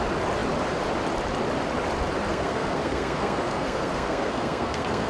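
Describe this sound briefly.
River Jerte flowing over a stony bed: a steady, even rush of running water.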